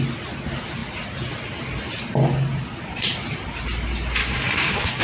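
Felt-tip marker writing on paper: faint strokes with several sharp clicks and taps, the loudest about two seconds in and near the end.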